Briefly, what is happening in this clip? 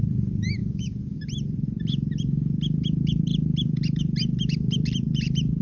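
White-throated kingfisher nestlings begging in their burrow nest.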